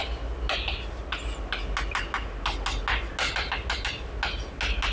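Chalk writing on a chalkboard: a quick, uneven run of faint clicks and taps as the strokes of the letters hit the board.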